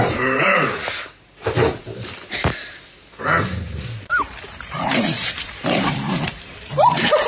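A golden retriever grumbling and moaning in a string of short vocal outbursts with a few brief rising whines, a dog's tantrum of protest. One sharp click about two and a half seconds in.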